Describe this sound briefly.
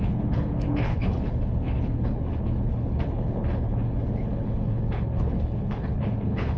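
Inside a moving city bus: a steady low drivetrain hum and road noise, with slowly shifting tones as the bus changes speed and frequent short rattles and clicks from the bus's fittings.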